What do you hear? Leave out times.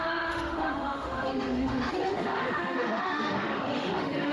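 Many people talking at once: dense, overlapping chatter of a crowd of voices.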